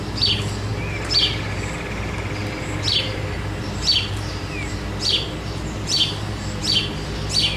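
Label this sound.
bird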